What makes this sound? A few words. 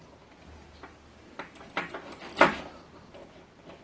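shower hose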